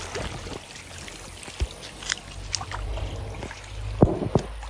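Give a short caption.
Small waves lapping and splashing at the edge of a reservoir.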